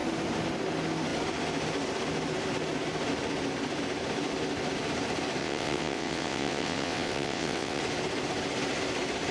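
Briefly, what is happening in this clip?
Train in motion on rails: steady running noise of the locomotive and wheels, with a low engine hum that comes and goes.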